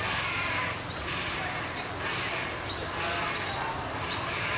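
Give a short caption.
A dense chorus of wild animal calls.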